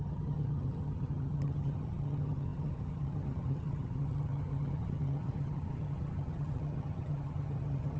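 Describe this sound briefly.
Steady low rumble of a vehicle driving along the road, heard from inside the cabin: engine and tyre noise.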